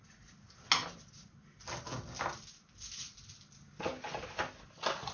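Loose chainsaw chain clinking and rattling as it is handled and measured on a workbench, in short bursts: a sharp click about a second in, a rattle around two seconds, and steadier clatter from about four seconds on.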